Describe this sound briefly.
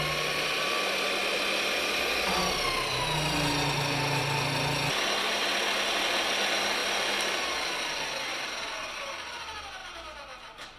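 Magnetic drill with an annular cutter boring a bolt hole through a steel truck frame rail. A sharp knock comes early.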